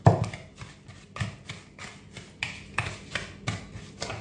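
A spatula knocking and scraping against a mixing bowl as it stirs muscovado sugar into oil, about two to three strokes a second, loudest near the start and stopping shortly before the end.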